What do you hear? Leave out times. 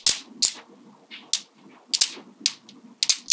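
Small magnetic balls clicking sharply as they snap onto a hand-built cylinder of magnetic balls, about fifteen irregular clicks, some in quick pairs.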